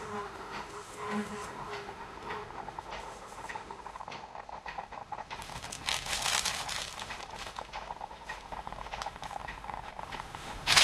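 A buzzing insect drones, wavering in pitch, and fades out about halfway through. A rustle follows, then a sudden loud crinkling near the end.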